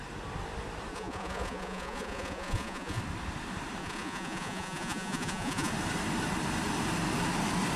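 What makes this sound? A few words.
diesel locomotive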